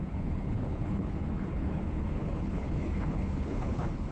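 Steady low rumble of a parked Boeing 777-200ER's cabin at the gate, with a few light clicks and a sharper click about four seconds in.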